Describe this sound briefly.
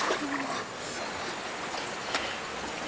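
Water splashing in a shallow stream over the steady rush of running water.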